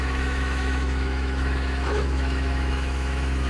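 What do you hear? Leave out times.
Kubota L3800HST compact tractor's three-cylinder diesel engine running steadily at a constant speed.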